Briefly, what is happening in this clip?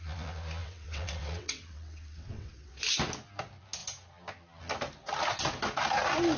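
Beyblade Burst spinning tops in a plastic stadium: Archer Hercules spins alone with a low hum.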